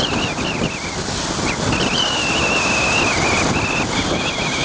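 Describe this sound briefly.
Motorcycles and cars of a road convoy running along at speed, with wind on the microphone. A high, wavering whistle sounds on and off.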